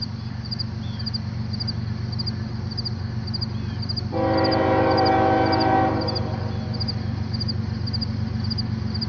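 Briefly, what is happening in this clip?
An approaching Union Pacific GE GEVO C45ACCTE diesel locomotive's engine, a low rumble that slowly grows louder.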